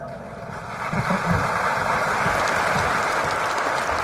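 Large audience applauding in a hall, building up about a second in and then holding steady.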